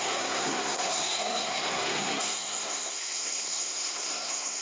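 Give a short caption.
Class 172 Turbostar diesel multiple units running on the rails: engine and wheel noise.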